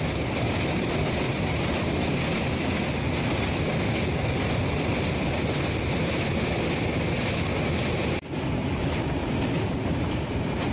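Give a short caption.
Passenger train running over a steel truss bridge: a steady rumble of wheels on the rails with rushing air.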